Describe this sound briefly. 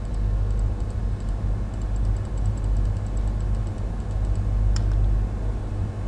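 Light, scattered clicks of a computer keyboard and mouse.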